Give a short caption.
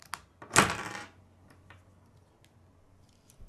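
Hard plastic K'nex pieces being handled and fitted together: a few quick clicks.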